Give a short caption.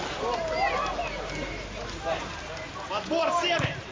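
Football players and sideline spectators shouting and calling out indistinctly during open play. Now and then a sharp thud of the ball being kicked cuts through.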